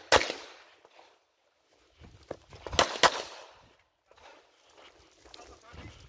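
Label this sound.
pistol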